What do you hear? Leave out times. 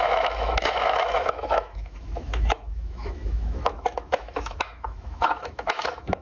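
Toy police cars, including small metal diecast ones, clattering, clicking and scraping against each other in a cardboard box as they are handled and picked out, with many sharp knocks.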